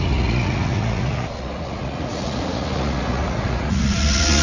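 Large diesel coach buses driving past, starting with a Scania K410IB whose engine gives a steady deep drone, then road and tyre noise from another coach, cut together in short pieces. A hiss comes in near the end.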